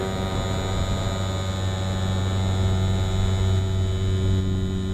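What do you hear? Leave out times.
RC model airplane's motor and propeller heard from a camera mounted on the plane in flight: a steady pitched drone with a constant high whine above it, its loudness swelling and easing a little as the throttle and airflow change.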